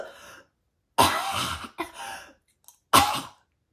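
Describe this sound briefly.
A woman hacking and gagging in three loud, rough bursts, acting out a cat coughing up a hairball.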